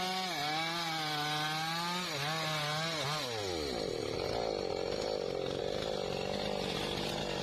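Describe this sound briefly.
Two-stroke chainsaw cutting through a log.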